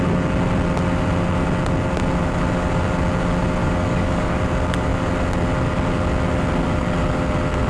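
Aprilia RS 125's single-cylinder four-stroke engine running steadily at high revs while the bike cruises at about 130 km/h, with a constant engine drone under the rush of wind and road noise.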